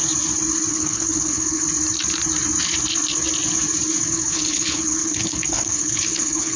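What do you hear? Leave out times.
A kitchen knife slicing a green chilli held in the hand, giving scattered faint clicks as the blade cuts through and bits drop into a plastic basket. Underneath is a steady high-pitched whine and a low hum.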